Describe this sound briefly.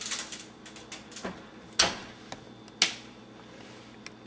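A metal baking pan going onto a wall-oven rack and the oven door being shut: a series of light knocks and clicks.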